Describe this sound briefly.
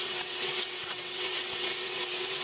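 Vacuum cleaner running steadily as its clear-headed upholstery nozzle is drawn across a fabric bus seat: a constant rushing of air over a steady motor whine.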